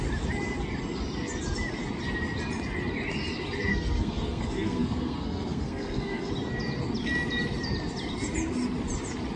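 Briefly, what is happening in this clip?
Outdoor woodland ambience: small birds chirp briefly now and then over a low, steady background noise.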